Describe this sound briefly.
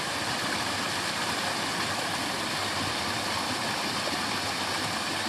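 Small waterfall on a mountain stream, water pouring over rocks into a pool with a steady rush.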